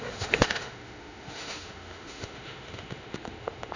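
A mobile phone dropped and clattering: several sharp knocks as it hits the floor in the first second, then faint rustling and light clicks as it is handled.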